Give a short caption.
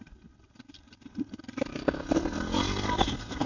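Motorcycle being laid over onto its side on a gravel road.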